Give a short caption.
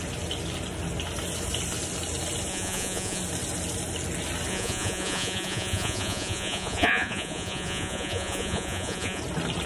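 Scrambled eggs sizzling steadily in a frying pan on too high a heat, hot enough that they stick to the pan.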